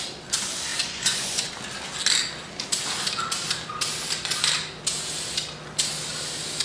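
Aerosol can of VHT roll bar and chassis paint spraying in a string of short hissing bursts with brief gaps, laying a light black base coat on a motorcycle frame.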